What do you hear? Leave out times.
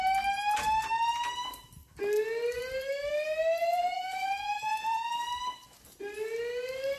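Fire alarm speakers of a Notifier voice-evacuation system sounding the whoop evacuation tone.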